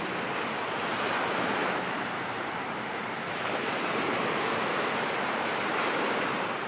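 Ocean surf washing onto the beach, a steady rush that swells twice and fades away near the end.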